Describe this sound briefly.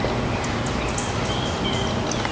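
Birds chirping and singing.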